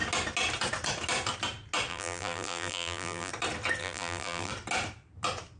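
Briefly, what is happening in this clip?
A small metal whisk beating raw eggs in a glass bowl, clicking quickly and steadily against the glass.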